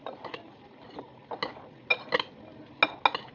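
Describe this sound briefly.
Lettuce and cucumber salad being tossed in a glass bowl.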